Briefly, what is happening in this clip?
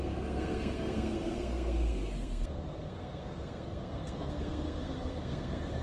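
Cat 140M motor grader's diesel engine working under load as its blade pushes and scrapes soil along a dirt road.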